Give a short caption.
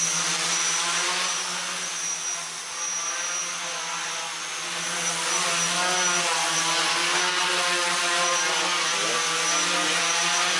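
A large tricopter's three DT750 brushless motors spinning 10x4.7 slow-flyer propellers in flight: a whirring buzz of several tones that waver up and down together as the motor speeds change.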